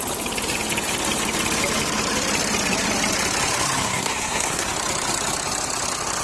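Massey Ferguson tractor's diesel engine idling steadily with a fast, even pulse.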